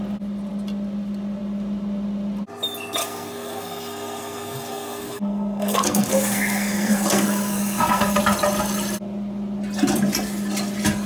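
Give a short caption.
Water running through a toilet's supply line and fill valve into the tank, with a steady low hum that starts and stops at cuts.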